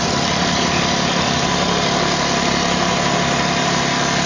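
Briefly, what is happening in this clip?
An engine idling steadily, a constant drone.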